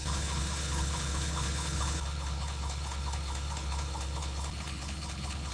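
Steady low engine hum, changing abruptly about three times.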